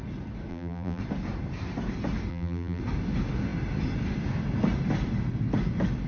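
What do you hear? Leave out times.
Container flatcars of a freight train rolling past.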